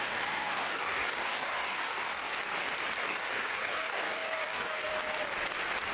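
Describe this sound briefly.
Congregation applauding steadily: many hands clapping at once in a dense, even patter.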